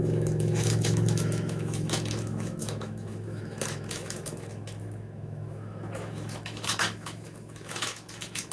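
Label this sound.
plastic wrap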